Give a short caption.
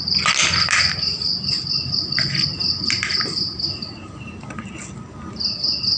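Insect trilling.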